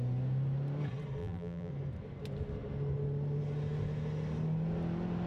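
The big-turbo 1.4-litre turbocharged four-cylinder engine of a Chevy Sonic, heard from inside the cabin while driving, holding a steady drone that creeps slightly up in pitch toward the end, with brief wobbles along the way.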